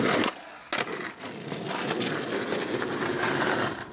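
Skateboard wheels rolling over rough tarmac, cut off abruptly at about half a second. A single sharp clack of the board hitting the ground follows about a second in, then the wheels roll steadily at a lower level until near the end.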